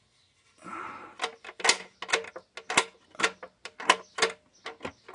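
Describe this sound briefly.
Sheet-metal fare box tower being handled.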